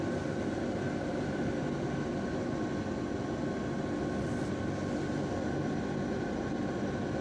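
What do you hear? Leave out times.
Steady mechanical hum of a hot-snack vending machine running.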